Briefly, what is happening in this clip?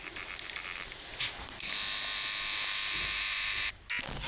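Camera handling noise: scratchy rubbing and rustling on the microphone.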